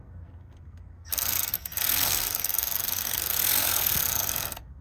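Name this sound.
cordless ratchet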